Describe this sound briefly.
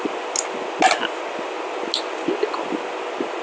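Computer mouse clicking: a handful of short, sharp clicks at irregular spacing.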